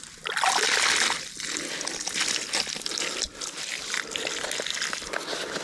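Water sloshing and pouring out of a black roll-top bag onto the ground, loudest for about a second near the start, then the wet bag material crinkling as its top is rolled down, with one sharp click about three seconds in.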